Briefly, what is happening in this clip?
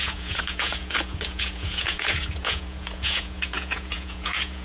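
A deck of oracle cards shuffled by hand.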